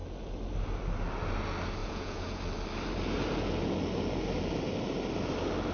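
A gas torch flame burning with a steady rushing noise, with a low steady hum underneath.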